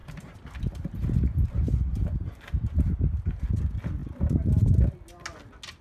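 A rubber basketball pushed and knocked around brick paving by a dog, with irregular dull thumps and scuffs of the ball and paws on the bricks.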